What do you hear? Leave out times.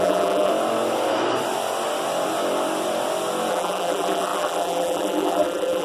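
Floor drum sander sanding a hardwood floor, its motor and drum giving a loud, steady drone whose pitch shifts slightly as the load changes, together with a Ridgid shop vacuum pulling the sanding dust through a hose into a cyclone separator.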